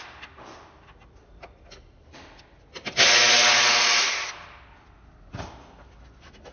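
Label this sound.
power tool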